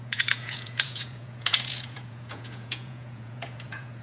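Steel hand tools clinking and clicking: a socket pulled from a socket rail and fitted to a ratchet, then set onto a cam sprocket bolt to break it loose. The clicks come in quick clusters in the first two seconds, then a few scattered ticks.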